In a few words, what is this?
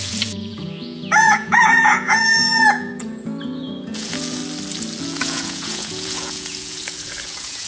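frying fish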